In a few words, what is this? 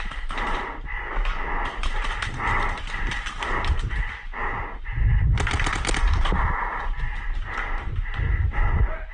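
breathing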